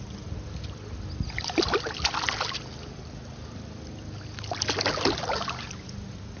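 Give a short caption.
Kayak paddle strokes.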